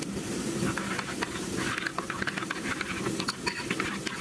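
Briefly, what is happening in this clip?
Spatula stirring a runny mayonnaise sauce in a bowl: continuous wet sloshing and scraping.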